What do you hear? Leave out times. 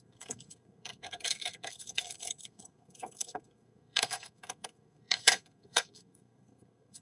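Broken ceramic bowl pieces clinking and scraping against each other as the shards are fitted back into place: a scattered run of short clicks and gritty scrapes.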